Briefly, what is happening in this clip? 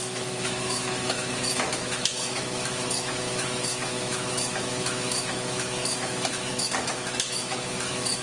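Sunnen CV-616 cylinder honing machine running with a steady motor hum and a dense grinding hiss as the hone strokes through a cylinder bore of a sleeved Subaru EJ25 block.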